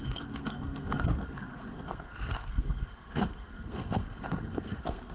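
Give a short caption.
Asphalt roof shingles being lifted by gloved hands, scraping and crackling as the tabs are pried up. A few sharp knocks cut through.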